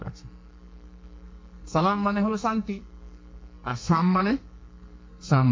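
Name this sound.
mains hum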